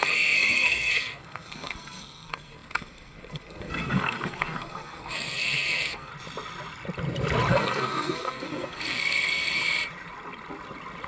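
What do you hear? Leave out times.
Scuba diver breathing through a demand regulator underwater.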